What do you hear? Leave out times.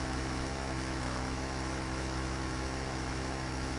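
Great Planes Slow Poke RC model airplane's engine running steadily at a constant throttle, heard close up from a camera carried on the plane.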